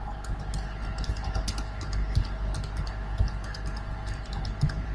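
Typing on a computer keyboard: a faint, irregular run of light keystroke clicks.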